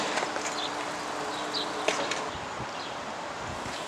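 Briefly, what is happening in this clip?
Outdoor ambience.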